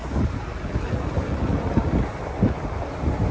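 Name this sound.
wind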